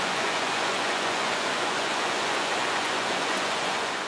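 Heavy rain falling steadily: a dense, even hiss that eases off slightly near the end.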